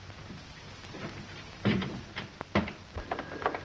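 Steady hiss and crackle of an early-1930s optical film soundtrack. Then a man calls out a word, followed by a run of sharp knocks and clicks.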